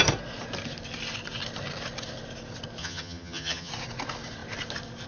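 Navy card stock being handled and folded into a small box by hand: a sharp tap just after the start, then quiet paper rustling with a few light ticks.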